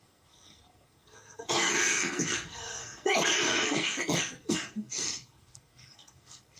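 A person coughing: two long, harsh coughs, then a few shorter ones.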